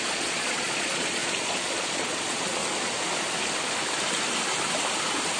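Steady rush of water from a small waterfall cascading over rocks into a stream.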